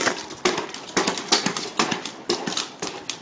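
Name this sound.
tapping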